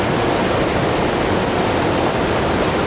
neoscenes: headwaters of the Rio Grande
CO, USA